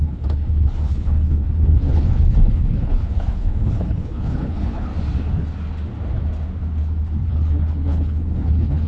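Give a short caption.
Steady low rumble of a ride on a Doppelmayr six-seat chairlift.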